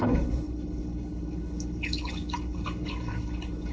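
Juice pouring from a plastic bottle into a glass, a faint, uneven trickle that starts about two seconds in, after a short knock near the start.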